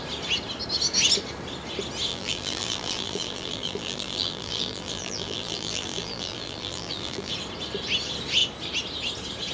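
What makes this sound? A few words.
finch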